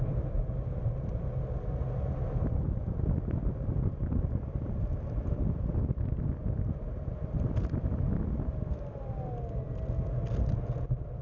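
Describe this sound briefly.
Onewheel XR electric skateboard riding fast on asphalt: a steady tyre rumble and wind noise on the microphone, over a faint motor whine.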